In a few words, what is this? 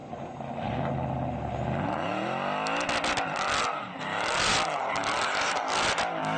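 pickup truck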